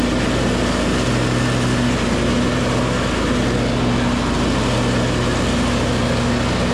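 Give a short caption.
Cub Cadet garden tractor's engine running steadily at mowing speed with the mower deck engaged, a loud even drone that wavers slightly, over the rushing noise of the blades cutting grass.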